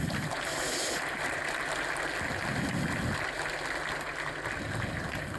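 Audience applauding: a dense, steady spread of many hand claps.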